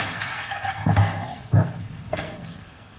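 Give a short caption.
Handling of a plastic wireless router on a bench: a DC power plug is pushed into its jack and the router is turned over, giving a few short knocks and clicks.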